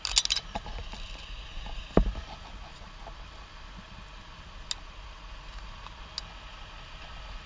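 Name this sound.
climbing gear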